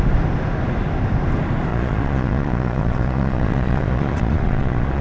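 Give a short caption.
Steady engine and tyre noise from inside a moving car, low and even.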